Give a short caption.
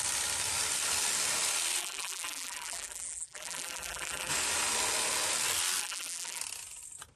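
Electric fillet knife buzzing as it saws fillets off crappie.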